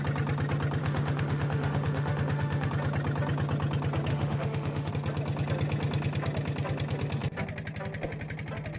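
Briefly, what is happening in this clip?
Small wooden boat's engine running steadily under way, a fast, even putter.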